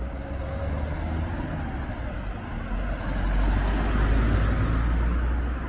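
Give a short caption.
A car drives past on the road.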